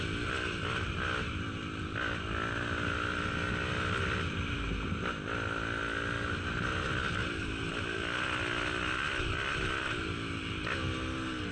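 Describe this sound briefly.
YCF Bigy pit bike's new Daytona 190 single-cylinder four-stroke engine being ridden on light throttle while it is run in, its pitch rising and falling with the throttle.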